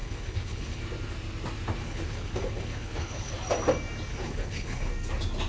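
Bus running along the road, heard from inside the passenger cabin: a steady low rumble of engine and tyres with interior rattles and a few knocks, the loudest about three and a half seconds in.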